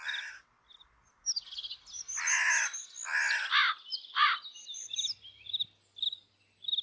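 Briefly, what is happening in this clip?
Wild birds singing and calling.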